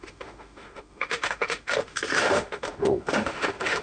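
Rapid clicks and crackles of stiff plastic packaging being handled, starting about a second in, with a brief "oh" near the end.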